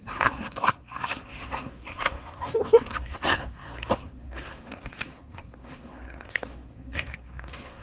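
Footsteps crunching on shell-covered wet sand: an irregular run of crisp crunches, several a second.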